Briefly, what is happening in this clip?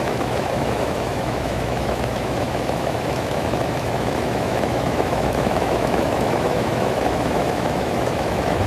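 Heavy rain pouring steadily on trees, leaves and ground in a downpour.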